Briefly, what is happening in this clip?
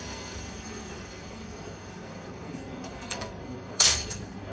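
Egg whites sizzling in hot coconut oil in a non-stick frying pan: a steady hiss that slowly eases off.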